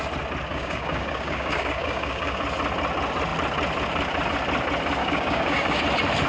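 New Holland tractor's diesel engine running as the tractor is driven along, growing louder as it comes closer.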